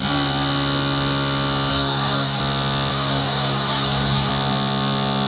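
The small electric motor of a model agriculture robot's grass cutter spinning its cutting disc over grass: a steady pitched hum with a high whine. It starts suddenly just after the beginning and cuts off at the very end.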